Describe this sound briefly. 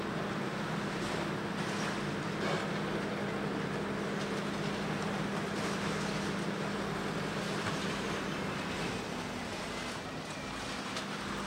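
Demolition excavator running steadily while its hydraulic concrete crusher chews through a car-park wall, with occasional crunching of concrete and debris falling.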